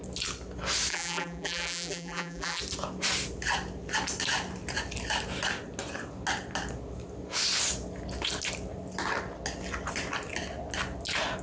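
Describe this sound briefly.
A person eating spicy instant noodles with chopsticks close to the microphone: wet chewing and noodle slurps in many short, irregular smacks, with light chopstick taps and scrapes against the bowl.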